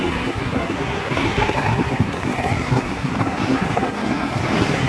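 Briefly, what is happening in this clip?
Strong wind buffeting the microphone in a steady, gusty rumble, with a quad bike's engine running as it rides past.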